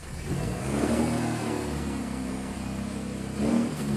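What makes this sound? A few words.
car engine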